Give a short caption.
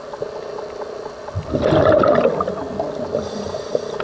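Scuba diver breathing through a regulator underwater.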